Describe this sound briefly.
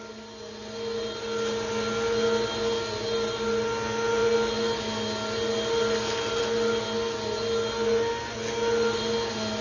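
Bissell PowerForce Compact upright vacuum cleaner running with a steady motor hum.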